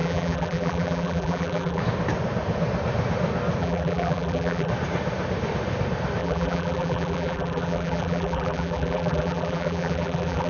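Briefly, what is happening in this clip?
Steady rumble and rail noise of an LHB passenger coach running at speed on the track, with some wheel clatter over the rails.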